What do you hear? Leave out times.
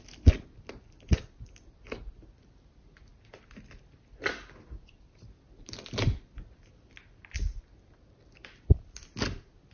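Hands squishing, stretching and folding a big batch of slime mixed with floam beads and clay.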